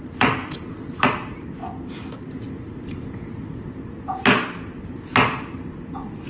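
Chef's knife slicing button mushrooms on a plastic cutting board: five sharp knocks of the blade striking the board, two near the start and three more after a pause of about three seconds.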